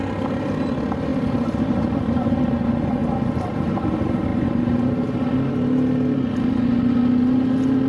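An engine running steadily, its drone wavering slightly and rising a little in pitch after the middle, over a constant rushing noise.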